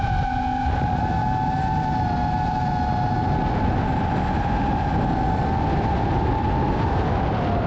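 FPV racing drone's brushless motors and propellers whining steadily, the pitch drifting with the throttle: it dips about six and a half seconds in and climbs again near the end. A low rushing noise runs underneath.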